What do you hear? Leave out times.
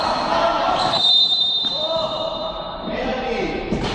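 Basketball being dribbled on a gym court, with players' voices calling out and echoing in a large hall.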